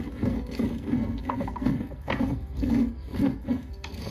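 Gears and shaft bearings of a 2009 Subaru Justy five-speed manual transmission being turned back and forth by hand in the open case: a rough, rhythmic rumble of meshing gears, about two to three pulses a second, with light metal clicks. The shaft is being worked to find a noisy bearing, and it feels as if it catches.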